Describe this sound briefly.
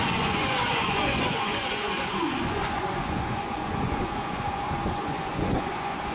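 Purple Northern passenger multiple-unit train moving past and drawing away along the platform.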